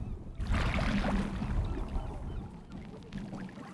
Recorded on the pebbles facing the sea.
South West England, England, United Kingdom